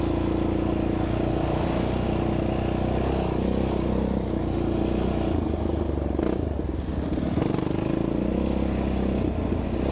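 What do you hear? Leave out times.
Yamaha Raptor 700R ATV's single-cylinder four-stroke engine, fitted with a Monster aftermarket exhaust, running steadily under throttle on a dirt trail. Its pitch dips briefly a couple of times as the throttle eases.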